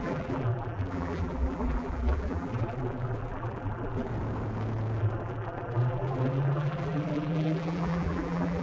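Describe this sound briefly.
Mitsubishi Galant VR-4 engine heard from inside the cabin under hard track driving.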